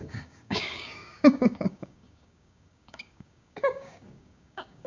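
A baby's short breathy grunts and squeaky vocal noises, in about four separate bursts with pauses between.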